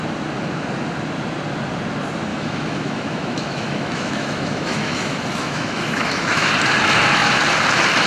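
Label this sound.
applause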